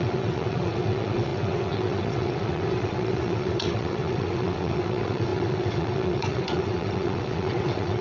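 Metal spoon stirring melted chocolate in a glass bowl, clinking sharply against the glass once near the start, once about four seconds in and twice in quick succession later, over a steady background hum.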